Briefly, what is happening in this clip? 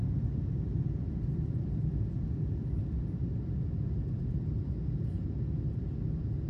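Cabin noise inside a Boeing 747-8 on final approach with flaps extended: a steady low rumble of airflow and engines, with a faint high engine whine that rises slowly.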